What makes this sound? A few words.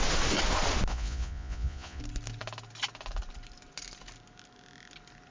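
clothing rustle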